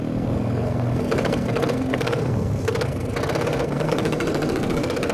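Loud engine of a modified drag-style motorcycle running hard under way, its exhaust firing in a fast, continuous rattle.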